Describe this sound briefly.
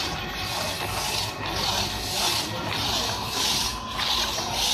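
Two-man crosscut hand saw cutting through a tree log: a steady rhythm of rasping back-and-forth strokes.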